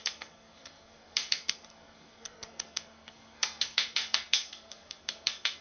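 Hands patting skincare into the face: quick sharp slaps in runs of four to seven, with short pauses between the runs.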